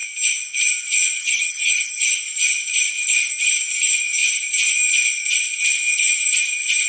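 Sleigh bells shaken in a steady rhythm, about three shakes a second.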